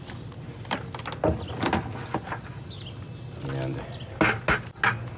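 Hard plastic knocks and clunks from handling a five-gallon plastic bucket and its lid as the bucket is lifted out of a plastic tub: a few separate sharp knocks, then a tighter cluster near the end.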